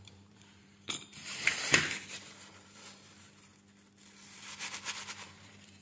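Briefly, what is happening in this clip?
Small metal hand tools scraping and clinking against a circuit board in three short bouts.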